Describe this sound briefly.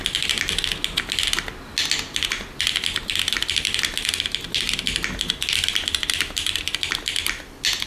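Fast, continuous typing on a custom keyboard with lubed, retooled Cherry MX Black linear switches in a polycarbonate plate, capped with GMK doubleshot ABS keycaps: a dense run of key clacks with a few brief pauses.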